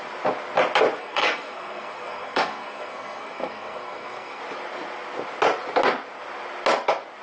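Hollow plastic knocks and clicks as a white PVC elbow is pressed and twisted onto a PVC pipe stub set in a plastic ice chest lid: about eight sharp knocks in clusters, several close together about half a second in and again near the end.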